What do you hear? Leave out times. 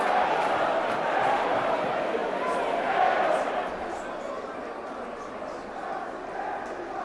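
Stadium crowd at a rugby league match.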